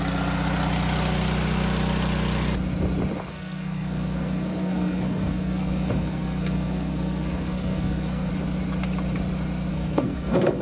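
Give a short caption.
Honda GX small gas engine on a fuel trailer running steadily, driving the transfer pumps that move diesel and DEF into the combine.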